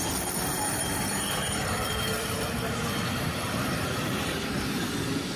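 Heritage tram running on rails: a steady rumble with two sharp clicks near the start, easing off slightly toward the end.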